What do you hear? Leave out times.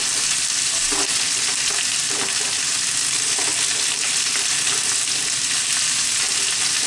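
Sliced onion, bell pepper and green beans sizzling in hot oil in a wok, stirred and tossed with a silicone spatula.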